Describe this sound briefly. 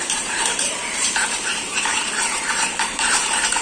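Glass stirring rod clinking and scraping against the inside of a glass beaker while stirring the blackened, dehydrated glucose.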